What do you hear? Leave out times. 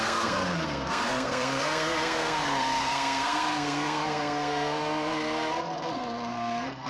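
Class 1600 off-road race buggy's air-cooled VW engine running hard, loud throughout.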